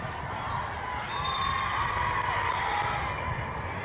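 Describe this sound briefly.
Indoor volleyball rally in a large gym: the ball is struck a few times and players and spectators call out over a steady crowd murmur.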